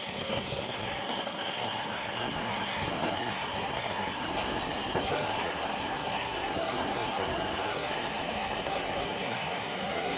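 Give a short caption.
E7 series Shinkansen train pulling in alongside the platform, a steady rolling rush with a thin high whine, growing gradually quieter as it slows to a stop.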